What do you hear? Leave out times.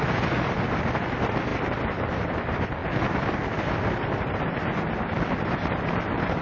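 Wind buffeting the microphone of a moving motorcycle.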